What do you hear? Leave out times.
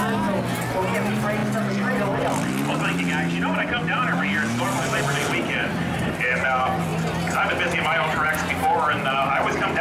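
Engines of several small stock race cars running on a dirt track, their pitch rising and falling again and again as the cars throttle up and slow down, with people talking over them.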